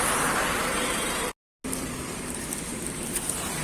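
Steady road traffic noise from passing vehicles, a continuous hiss and rumble without distinct events. It cuts out completely for a split second about one and a half seconds in, then carries on slightly quieter.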